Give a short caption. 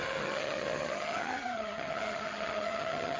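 Realacc XS220 FPV racing quadcopter's brushless motors and propellers whining as heard from its onboard camera, the pitch rising and falling with the throttle.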